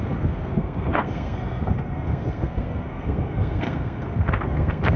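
Heavy earthmoving machines' diesel engines running with a steady low rumble, with wind buffeting the microphone.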